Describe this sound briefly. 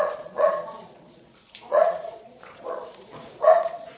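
Dog barking repeatedly in play, about a dozen short barks, often in quick pairs.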